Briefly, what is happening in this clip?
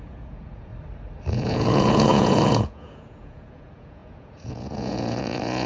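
A man snoring in deep sleep.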